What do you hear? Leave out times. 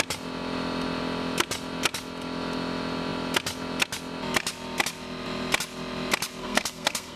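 An air compressor running steadily.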